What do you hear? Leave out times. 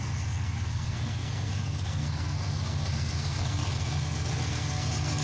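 GE AC44i diesel-electric locomotive approaching with its engine running, a steady low rumble that grows louder as it nears.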